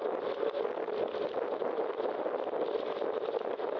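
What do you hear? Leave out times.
Steady rush of wind and road noise on a bicycle-mounted camera while riding, with no breaks or sudden sounds.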